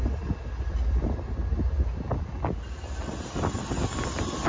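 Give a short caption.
MBTA commuter train passing close by. First the diesel locomotive's low rumble.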